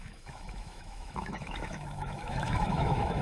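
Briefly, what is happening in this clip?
Scuba diver breathing underwater through a regulator.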